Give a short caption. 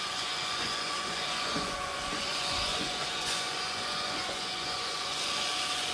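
JASHEN V16 cordless stick vacuum running steadily with a high motor whine, with occasional knocks as the floor head bumps along the wooden floor and skirting.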